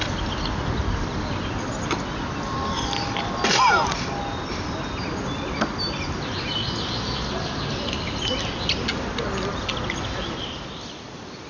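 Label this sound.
outdoor ambience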